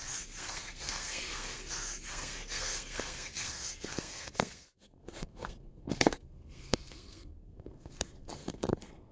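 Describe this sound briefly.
A paintbrush scrubbing paint onto a rough wall in quick, even back-and-forth strokes.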